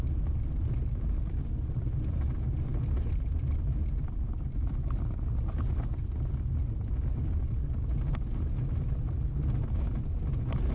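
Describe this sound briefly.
Off-road vehicle driving along a sandy dirt wash: a steady low rumble of engine and tyres on dirt, with wind noise on the microphone, and a few faint rattles and ticks.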